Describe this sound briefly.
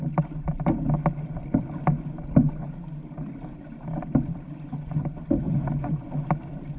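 Outrigger canoe under race paddling: water rushing along the hull close by, broken by the frequent splashes of paddle blades driving through the water, with a few louder splashes along the way.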